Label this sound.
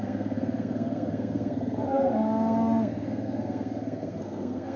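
cow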